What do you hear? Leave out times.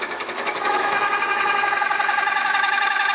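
Drill press running with a large hole saw boring into a wooden log.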